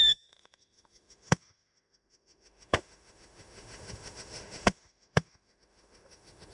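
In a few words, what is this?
fireworks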